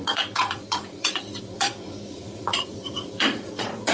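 Metal utensil tapping and scraping against a nonstick pan and bowl: a quick cluster of clinks at the start, then single sharp knocks spaced out through the rest, over a faint steady low hum.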